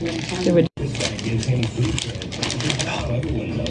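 Gift wrapping paper crinkling and tearing as a present is unwrapped, with soft voices talking underneath. The sound cuts out completely for a moment about a second in.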